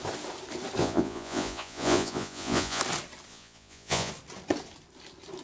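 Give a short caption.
Packaging being unwrapped by hand.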